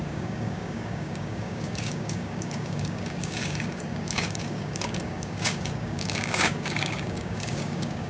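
Foil wrapper of a block of cream cheese being peeled open and crumpled by hand: a run of crackly rustles starting about one and a half seconds in, over a steady low background hum.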